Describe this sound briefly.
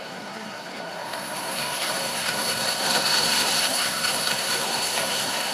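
Bandsaw running and rip-cutting a wooden block into blanks for wheel spokes. The sawing hiss comes in long stretches broken by short pauses, over the machine's steady hum.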